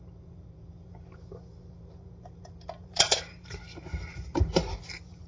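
Kitchen items being handled: sharp clatters about two and a half seconds in and a few louder knocks around a second and a half later, over a steady low hum.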